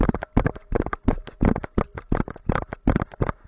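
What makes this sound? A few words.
footsteps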